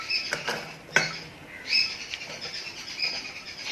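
Chopped pineapple pieces tipped from a bowl into a stainless steel pot: faint soft clicks as they land, with one sharp clink about a second in. Faint short high chirps come and go after it.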